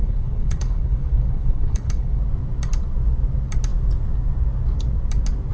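Computer mouse button clicking, each click a quick press-and-release pair, about once a second as points are placed one after another. A steady low hum runs underneath.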